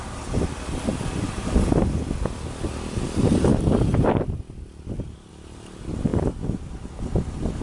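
Kobelco SK200 excavator's diesel engine running while it holds a load, heavily buffeted by wind on the microphone, which eases for a moment about halfway through.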